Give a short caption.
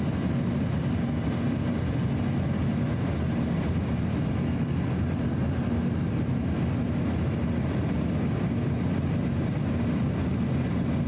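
Cabin noise inside an Embraer E135 regional jet climbing out after takeoff: a steady, loud rumble of engines and airflow, with a low steady hum.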